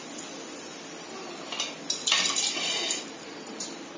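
Hot oil sizzling in a kadhai as a fried potato papad is lifted out with metal tongs, the tongs clinking and scraping against the pan several times in the second half.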